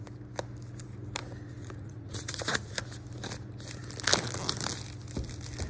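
Scissors snipping and plastic shrink-wrap tearing and crinkling as a product box is cut open: scattered short sharp snips and rustles, loudest about four seconds in.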